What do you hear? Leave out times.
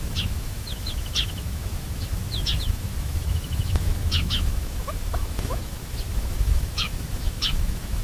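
Chukar partridge calling.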